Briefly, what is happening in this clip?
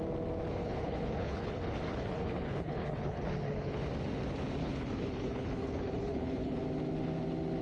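BMW S1000RR inline-four engine running at a steady cruise on a winding road, its pitch rising and falling gently several times with throttle changes, under a constant rush of wind noise on the camera.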